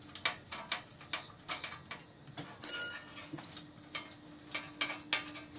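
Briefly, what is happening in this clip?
Hand tools clinking, tapping and scraping on the sheet-steel chassis of a Samsung SyncMaster 940BW LCD monitor as it is taken apart: scattered sharp metallic clicks.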